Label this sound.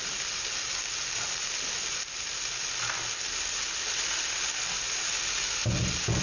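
frying pan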